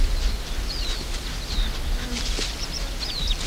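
Small birds chirping: many short, high chirps and quick downward-slurred calls, scattered and overlapping, over a low steady rumble.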